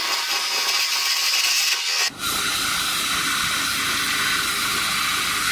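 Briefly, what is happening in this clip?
Metal lathe cutting a wooden block, the tool shaving the spinning wood down to a round tenon.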